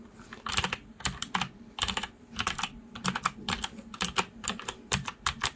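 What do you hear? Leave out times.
Keys being pressed on a Thunderobot KC3068 mechanical keyboard with clicky switches.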